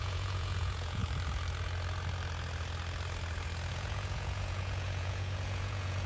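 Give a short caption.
Sonalika 745 tractor's three-cylinder diesel engine running steadily under load while pulling a disc harrow through ploughed soil, a strong low drone.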